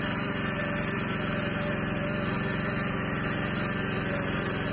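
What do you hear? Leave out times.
Yağmur YET 300 two-wheel walking tractor's engine running steadily at a constant speed, slowly growing louder.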